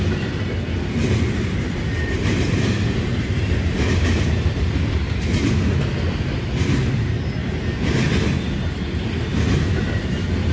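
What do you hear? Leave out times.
Double-stack intermodal freight train rolling past: a steady rumble.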